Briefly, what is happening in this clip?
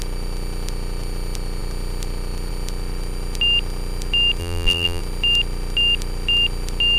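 Light-aircraft engine drone heard from the cockpit.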